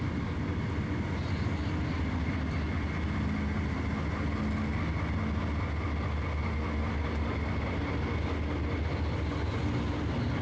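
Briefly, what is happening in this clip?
Diesel-electric freight locomotives passing close by with their engines running, a steady low hum.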